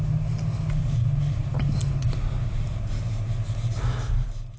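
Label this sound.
hum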